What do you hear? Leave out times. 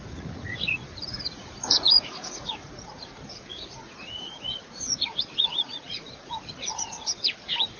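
Small birds chirping and calling, many short, high chirps one after another.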